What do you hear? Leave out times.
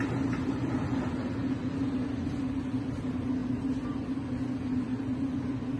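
A steady low hum.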